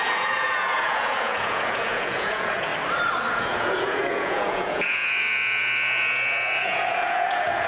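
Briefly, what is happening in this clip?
Gym basketball game noise, with a ball bouncing, short sneaker squeaks and crowd voices.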